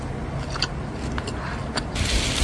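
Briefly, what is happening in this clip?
A few light clicks of a metal spoon against a disposable bowl of fried rice.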